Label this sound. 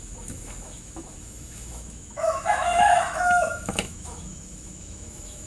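rooster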